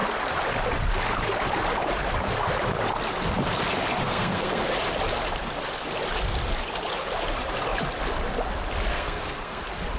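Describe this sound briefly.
River water rushing and splashing as a solo canoe runs a wave train.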